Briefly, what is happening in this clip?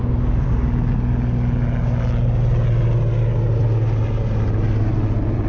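Four-turboprop Lockheed C-130J Hercules passing low overhead.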